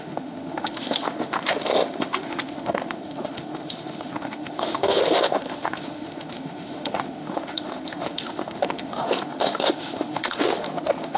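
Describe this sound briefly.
Close-miked mouth sounds of eating skewered oysters in chili-oil broth: wet biting and chewing as the oysters are pulled off bamboo skewers, with many irregular sharp clicks.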